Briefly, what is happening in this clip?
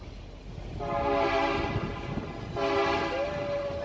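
Locomotive air horn sounding three blasts, the first two long and the third shorter, over the low running noise of the moving train.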